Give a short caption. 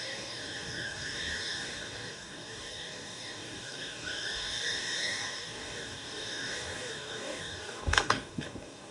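Tiny whoop FPV quadcopter's motors and propellers whining, heard through the microphone on board the quad; the pitch wavers up and down as the throttle changes in flight.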